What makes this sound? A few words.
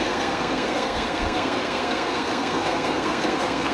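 room noise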